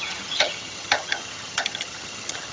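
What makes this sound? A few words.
can opener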